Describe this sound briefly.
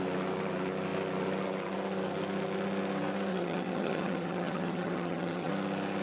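Vehicle engine running at a steady drone, with tyre and wind noise, while driving downhill on a mountain road.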